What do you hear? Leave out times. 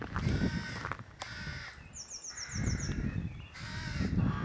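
Crows cawing over and over, many harsh calls overlapping, with low rumbles of wind on the microphone now and then.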